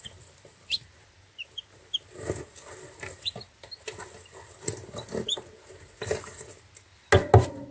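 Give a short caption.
Chicks peeping faintly with a few short high peeps, amid soft rustling and scratching in wood-shaving litter.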